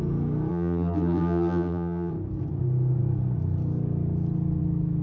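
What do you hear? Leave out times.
Straight-piped Camaro SS 6.2 L V8 accelerating hard, heard from inside the cabin.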